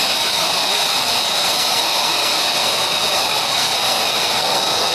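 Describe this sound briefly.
F-35A Lightning II jet engines running at idle on the flight line: a steady rushing hiss with a high, even whine.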